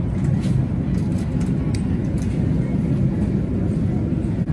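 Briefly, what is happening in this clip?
Steady low rumble of a metal shopping cart being pushed across a store floor.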